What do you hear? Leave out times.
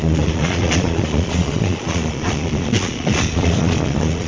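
Indian Railways intercity passenger train running, heard from on board.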